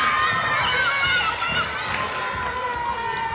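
A large group of children cheering and shouting excitedly all at once, with one drawn-out cry slowly falling in pitch under the rest.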